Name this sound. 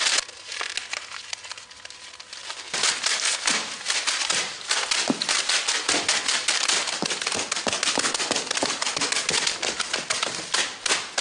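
paper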